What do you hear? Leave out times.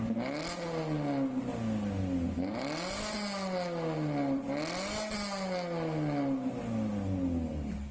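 Mazda 3's four-cylinder engine revved in repeated blips through a stainless steel cat-back valvetronic exhaust with dual tailpipes.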